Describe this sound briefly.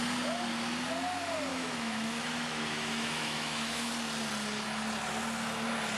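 Pro Stock pulling tractor's turbocharged diesel engine in a modified John Deere, revving up and pulling hard under load. The turbocharger's whine climbs steeply in pitch as it spools.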